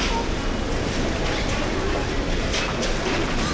Berlin, Friedrichstr., bookstore - christman bookstore 2015
Berlin, Germany, 23 December 2015, ~17:00